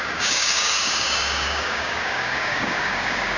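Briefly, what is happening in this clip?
Aizu Railway AT-600/AT-650 diesel railcars pulling away.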